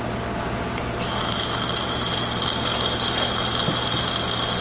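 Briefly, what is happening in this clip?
Edison Amberola phonograph running with its diamond reproducer on the blank lead-in of a cylinder: steady surface hiss and a low hum with a few faint clicks.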